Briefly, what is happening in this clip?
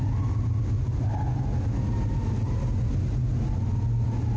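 ATV engine running steadily under way, a low drone with a faint wavering higher tone riding on top, inside a narrow rock tunnel.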